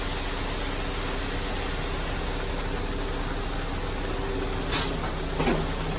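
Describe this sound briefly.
Engine of the concrete placing truck running steadily.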